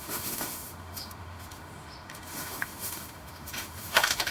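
Gloved hands handling a Security Chain Company Super Z LT cable snow chain on a tyre: rustling and scraping of the coiled steel cable against the tyre, with scattered small clicks and a louder cluster of rattles near the end.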